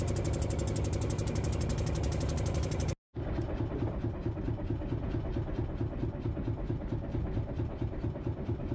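Fishing boat's engine running steadily with a regular, rapid chug, broken by a brief total gap about three seconds in, after which it runs on.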